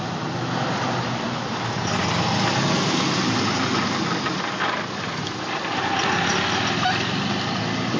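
Road traffic: car engines running close by with steady road noise. A short sharp click about six and a half seconds in.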